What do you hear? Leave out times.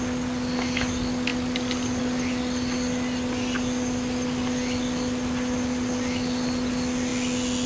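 Outdoor insect chorus.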